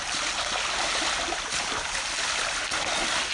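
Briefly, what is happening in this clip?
Shallow forest stream running over stones: a steady trickling and babbling of water.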